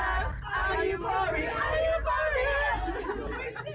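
A busload of people talking and shouting over one another, loud and unintelligible, over the low steady rumble of the coach.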